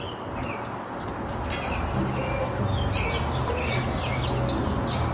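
Small birds chirping, many short repeated calls, over a low steady rumble.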